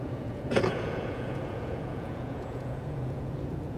Brussels, Belgium - Listening in the Palais de Justice
Balcony inside the building, a nice listening situation. I simply placed 2 omni-directional Naiant X-X mics perhaps 2 feet apart on the balcony, and listened to how the peoples' footsteps - as they passed below - excited the resonances of the very echoey space.
België - Belgique - Belgien, European Union, 20 June, ~13:00